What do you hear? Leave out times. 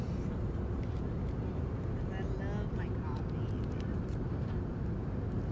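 Steady low rumble of a jet airliner cabin in flight, the constant engine and airflow noise, with occasional light clicks over it.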